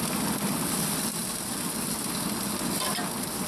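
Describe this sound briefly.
Chicken pieces and a vegetable skewer sizzling over a gas grill's flames, a steady hiss, with a few light clicks of metal tongs against the food and grate.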